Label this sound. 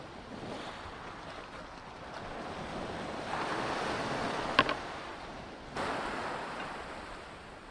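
sea waves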